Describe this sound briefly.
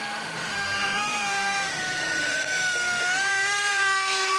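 Small RC model plane's electric motor and propeller whining in flight.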